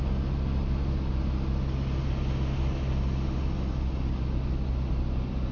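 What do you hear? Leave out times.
Truck engine running at a steady cruise with road noise, a constant low hum that holds one pitch throughout.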